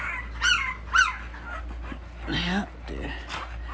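Two-week-old micro exotic bully puppies crying: short high-pitched whimpers and squeals that slide up and down, several in the first second and a half.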